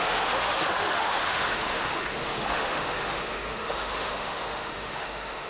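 Ocean surf washing: a steady hiss of small waves that slowly fades out.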